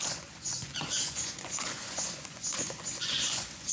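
Hands squeezing and crumbling a lump of wet charcoal in foamy water: quick, repeated squelches and splashes, about two or three a second, with a few sharp clicks.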